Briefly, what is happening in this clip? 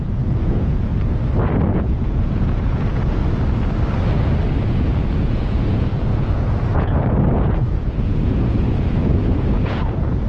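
Airflow buffeting the camera microphone in flight under a paraglider canopy: a loud, rumbling wind rush that swells in repeated gusts.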